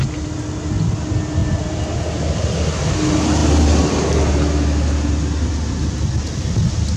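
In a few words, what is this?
wind noise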